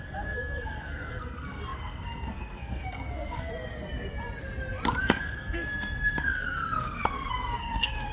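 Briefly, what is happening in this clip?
Emergency vehicle siren wailing in slow cycles, about six in all, each rising quickly, holding high.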